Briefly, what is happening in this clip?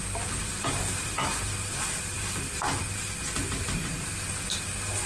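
Wooden spoon stirring beans and vegetables in tomato sauce in a granite-coated frying pan, with irregular light knocks of the spoon against the pan over a faint sizzle.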